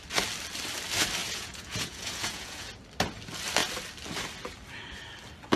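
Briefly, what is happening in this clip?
Plastic shopping bag and packaging crinkling and rustling as boxed camera gear is pulled out and handled, with scattered light knocks of boxes being set down.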